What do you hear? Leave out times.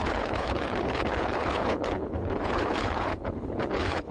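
Wind buffeting the microphone from a moving vehicle, over a steady rumble of road noise on a wet road.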